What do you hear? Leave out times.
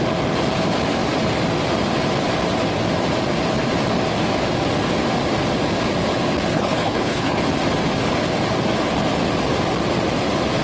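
Helicopter in flight heard from inside the cabin: a loud, steady drone of rotor and engine with a thin, constant whine on top.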